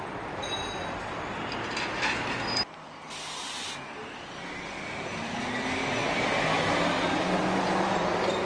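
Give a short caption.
Trolleybus running, its electric traction motor whining in pitch glides that rise and fall.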